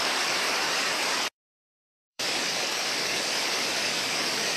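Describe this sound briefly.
Steady rush of a whitewater river pouring through a hole and its foaming wave.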